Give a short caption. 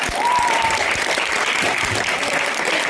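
Theatre audience applauding steadily at a curtain call, with a few voices calling out over the clapping.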